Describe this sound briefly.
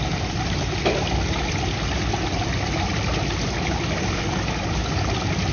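Steady trickle of running water in a koi pond, with two short knocks.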